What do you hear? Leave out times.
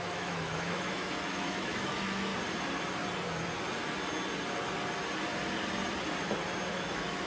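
Shark upright vacuum cleaner running continuously while pushed back and forth over carpet: a steady motor hum under a loud rush of air.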